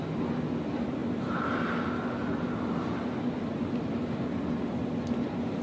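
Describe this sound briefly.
Steady motor hum from a motorized traction unit on a chiropractic table, holding one low tone.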